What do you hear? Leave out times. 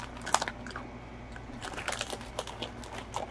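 Small plastic collectible figures and their stands being handled.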